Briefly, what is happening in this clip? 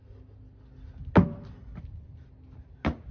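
Thuds of a burpee done with a car tyre.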